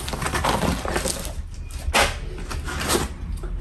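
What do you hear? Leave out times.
Unpacking noises.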